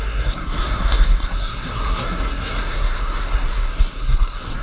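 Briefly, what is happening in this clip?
Wind buffeting the microphone of an action camera held just above rough sea, giving a deep steady rumble, mixed with choppy waves splashing and sloshing around a stand-up paddleboard.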